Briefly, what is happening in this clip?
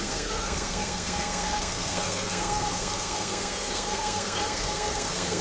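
Steady hiss of running water in a tiled washroom, with a constant low hum and a faint high whistle underneath.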